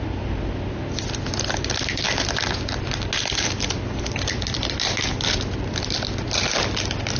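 Foil wrapper of an NBA Hoops Premium Stock trading-card pack crinkling and tearing as it is ripped open by hand. It comes as an irregular string of sharp crackles starting about half a second in, with the loudest rips a little past the middle and near the end.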